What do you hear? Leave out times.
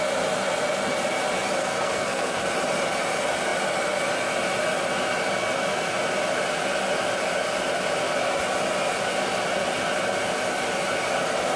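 Handheld hair dryer running continuously, blowing on a wet dog's coat: a steady rushing hiss with a faint motor whine.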